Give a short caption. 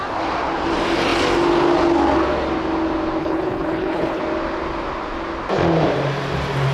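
Cars accelerating past on a city street, their engines revving with pitch climbing, dropping at a gear change and climbing again.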